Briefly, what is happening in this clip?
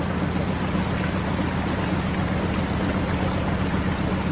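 River ferry's engine running with a steady low hum, under the even rush of water along the hull.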